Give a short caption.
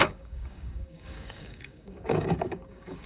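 Water splashing and sloshing in a plastic tub as die-cast toy cars are dropped in and lifted out.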